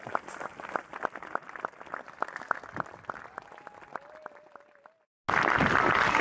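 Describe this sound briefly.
Audience applauding, with one pair of hands close by clapping sharply and steadily above the crowd.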